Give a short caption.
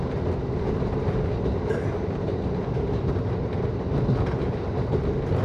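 Diesel railcar running along the line, heard from inside the passenger cabin: a steady running drone with the clickety-clack of the wheels over rail joints.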